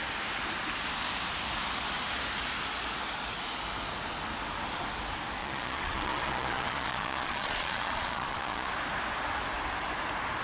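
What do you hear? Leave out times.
Road traffic on wet asphalt.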